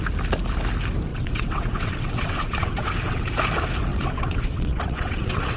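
Shallow water splashing and trickling in quick irregular sloshes and drips, over a steady low rumble.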